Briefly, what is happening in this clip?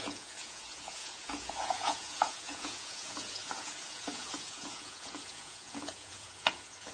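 Wooden spoon stirring chopped tomatoes and onions frying in a pan: a steady sizzle with irregular knocks and scrapes of the spoon against the pan.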